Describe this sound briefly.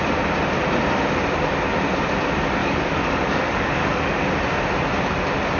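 Electric locomotive E 469.165 running light at low speed as it leaves a siding: a steady running noise from the locomotive and its wheels on the track.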